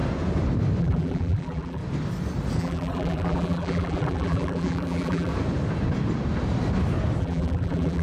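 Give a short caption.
Freight train of empty covered hopper cars rolling past at low speed: a steady rumble of steel wheels on rail, with occasional clicks as wheels cross rail joints.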